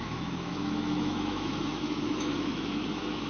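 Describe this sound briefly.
Manitou 735 telehandler's diesel engine running as the machine drives off.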